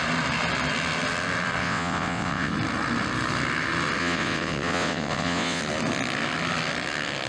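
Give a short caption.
Many motocross bike engines running together, a loud steady drone in which several engines rise and fall in pitch as they rev.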